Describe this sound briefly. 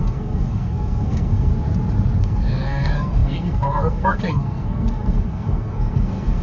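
Car cabin noise while driving: a steady low rumble of tyres and engine heard from inside the car.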